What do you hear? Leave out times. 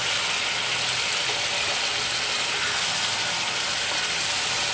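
Chicken curry gravy sizzling steadily in a nonstick frying pan just after a little water has been poured in.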